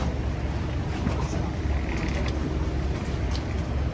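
A fishing boat's engine running with a steady low rumble, with a brief hiss about two seconds in.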